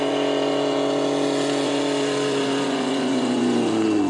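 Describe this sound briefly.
Portable fire pump's engine running hard under load as it feeds the attack hoses.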